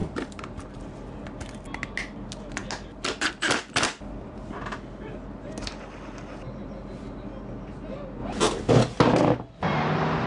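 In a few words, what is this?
skate wheel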